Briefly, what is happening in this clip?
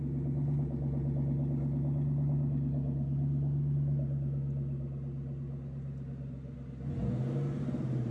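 Ford Mustang SVT Cobra V8 running and being revved in repeated rises and falls, with two sharp cracks among the revs.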